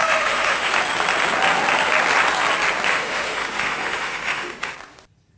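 Applause from many hands clapping, which cuts off abruptly about four and a half seconds in.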